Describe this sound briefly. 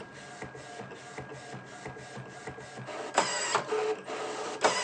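Primera Impressa IP60 inkjet photo printer printing.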